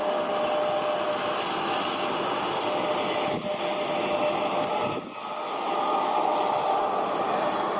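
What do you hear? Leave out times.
Steady jet-aircraft turbine noise on the airport apron.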